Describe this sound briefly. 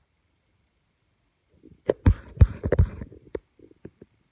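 Rumbling rustles and knocks of a phone being handled and moved close to the microphone, in two bursts.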